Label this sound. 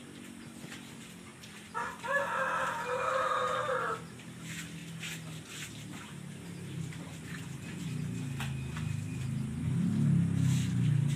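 rooster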